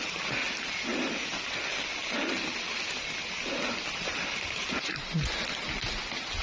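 Light rain pattering steadily on wet rainforest leaves, with a few thuds of footsteps on the muddy trail about five seconds in.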